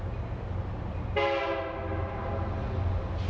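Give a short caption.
Diesel freight locomotive's air horn sounding a chord in a series of blasts over the steady rumble of the approaching diesel engines: several long blasts.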